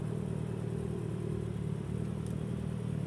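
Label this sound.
motorcycle engine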